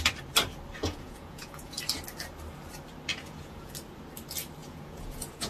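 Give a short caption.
Orange slime being squeezed out of a small plastic tub and pressed with the fingertips, making scattered small pops and clicks.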